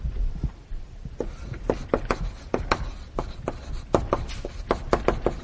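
Writing on a lecture-hall board: a run of quick, irregular taps and short scratches from the writing strokes, with a brief lull about half a second in.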